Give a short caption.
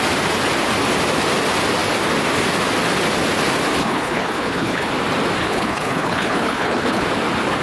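Whitewater rapids rushing, a steady noise of churning river water.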